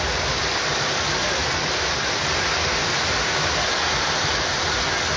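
Dense barrage of aerial fireworks, with bursts and crackling so close together that they merge into one loud, steady noise.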